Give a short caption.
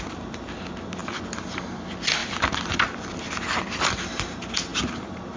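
Pages of a paper catalogue booklet being turned and pressed flat by hand: irregular crisp rustles and page flicks, about a dozen of them.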